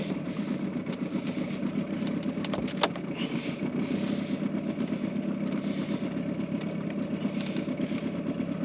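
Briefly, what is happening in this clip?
Small outboard motor running steadily at low speed, with an even low buzz.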